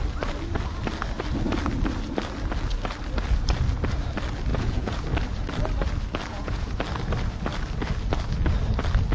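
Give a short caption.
A runner's footfalls on a tarmac promenade in a steady rhythm, with wind rumbling on the microphone.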